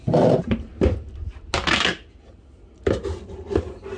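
A plastic food container and its lid being handled and dry rice scooped out: a few short knocks and clatters with two brief rustling scrapes.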